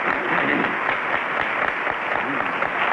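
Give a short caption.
Studio audience applauding steadily, a dense patter of many hands clapping, with a voice or two faintly heard through it.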